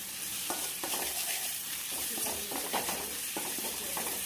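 Sliced onions, curry leaves and crushed ginger-garlic sizzling in coconut oil in an aluminium kadai, stirred with a steel ladle that scrapes across the pan in repeated strokes, sautéing the ginger-garlic.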